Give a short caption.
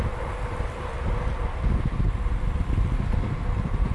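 Wind buffeting the microphone of a bicycle descending fast on a paved road, over the rolling noise of the bike, with a faint steady whine and a few sharp clicks.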